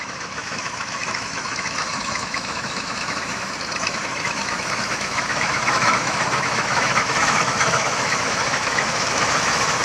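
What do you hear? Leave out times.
Diesel tractor with a front-mounted wheat reaper running as it cuts.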